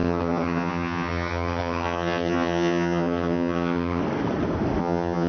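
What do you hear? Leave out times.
Ocean surf washing and breaking around the wader, with wind buffeting the microphone.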